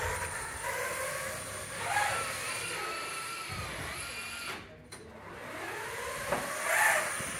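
FRC competition robot's electric motors whining, the pitch rising and falling again and again as the robot accelerates, brakes and moves its mechanism, with a few low thuds along the way.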